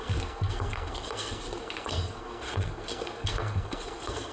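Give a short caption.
Wooden spoon stirring sugar-coated hazelnuts and almonds in a stainless steel saucepan: a steady run of irregular scrapes and clicks as the nuts tumble against the metal. The grainy sugar coating is slowly melting back into caramel.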